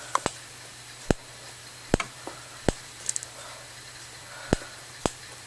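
Sharp, irregularly spaced clicks, about seven, as a power lead is tapped against the wire of a Simplex TrueAlert strobe, making and breaking contact. Each tap pulses the strobe, which is stuck in smart sync mode.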